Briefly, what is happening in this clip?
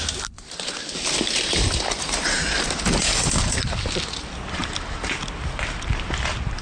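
Leafy shrubs and branches rustling, swishing and snapping as a person pushes through dense undergrowth, with crackling footsteps on dry twigs. The sound comes in irregular bursts of rustling and sharp cracks.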